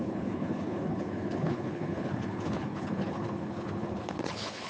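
Passenger train running, heard from inside the carriage: a steady rumble with a low hum and a few faint clicks. A single knock comes near the end.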